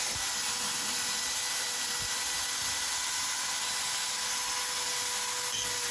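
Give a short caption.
Electric drill spinning a wire brush to scrub rust and dirt off a steel exhaust pipe.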